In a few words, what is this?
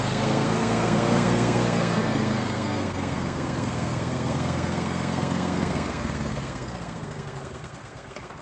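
lawnmower engine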